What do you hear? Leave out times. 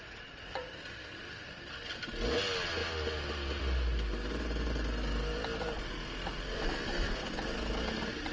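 Dirt bike engine revving up and down in short bursts as the bike crawls up a rocky climb, with occasional knocks of the bike against rock.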